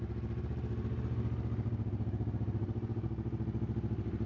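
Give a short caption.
2006 Kawasaki Ninja 650R's parallel-twin engine idling steadily.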